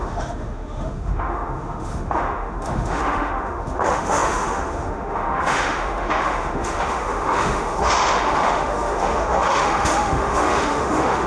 Sound effects > Objects / House appliances
Đưa Miến Tôn Lên Nắp Nhà - Thin Metal On House Roof
Sound from move long metal tôn put on house roof. Record use iPhone 7 Plus smart phone. 2025.12.30 16:53